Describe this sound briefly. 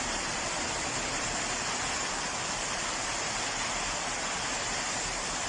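Steady rushing of fast-flowing floodwater pouring through a street.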